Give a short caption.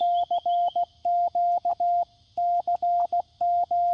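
Morse code sidetone from a QCX-mini CW transceiver: a steady mid-pitched tone keyed on and off at about 16 words per minute. It first sends 'NIL COPY QSB', meaning no copy because of signal fading.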